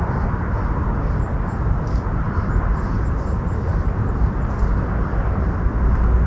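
Steady low rumble and wind noise of a Mazda MX-5 Miata running with the top down.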